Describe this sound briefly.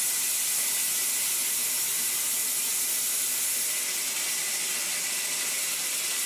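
Band saw mill's blade cutting through sal wood timber: a steady, loud, high-pitched hiss that swells slightly a few times.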